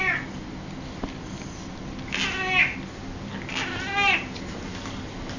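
Domestic cat meowing three times, short calls each about half a second long.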